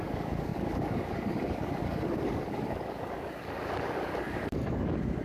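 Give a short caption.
Wind rushing over the microphone on a moving motorcycle, mixed with the bike's engine and road noise.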